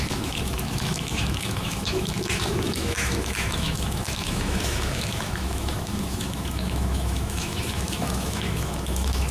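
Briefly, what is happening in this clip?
Kittens chewing and lapping chunks of wet cat food from plates: faint wet smacking and small clicks over a low steady hum.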